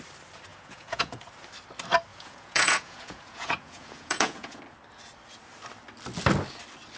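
Wooden sand-casting flask and frame pieces being handled and set down on a wooden board: a handful of separate wooden knocks and clacks, with a heavier thump near the end.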